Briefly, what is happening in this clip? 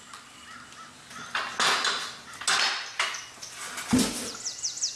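Cardboard scraping and rustling, with knocks and clanks of steel, as a Craftsman motorcycle lift is pulled out of its shipping box and set down on a concrete floor.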